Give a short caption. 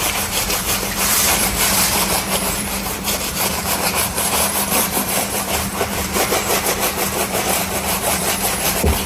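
Small detailing brush scrubbing a foamy car tailgate around the badge and handle recess: quick, rasping back-and-forth rubbing strokes over a steady low hum.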